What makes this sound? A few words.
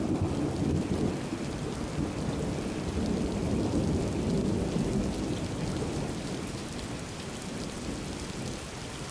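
thunderstorm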